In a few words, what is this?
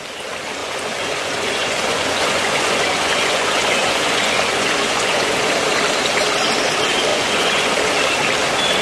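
stream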